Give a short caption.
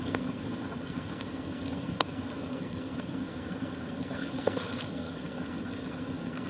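Large kitchen knife chopping tomatoes on a wooden board.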